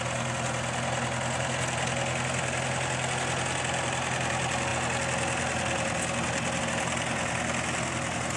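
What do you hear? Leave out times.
Engine of an antique Cockshutt farm tractor running steadily at low speed as the tractor drives slowly past.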